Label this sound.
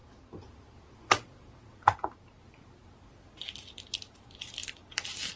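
plastic wrapping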